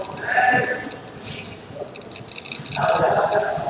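A faint voice coming through a video-call connection in two short stretches, about half a second in and again from about three seconds in: a student reading aloud in answer to the teacher.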